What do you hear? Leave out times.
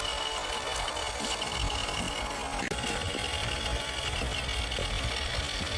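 The MN78 RC Jeep Cherokee's 280 brushed motor and gearbox whining steadily as the truck drives on gritty pavement.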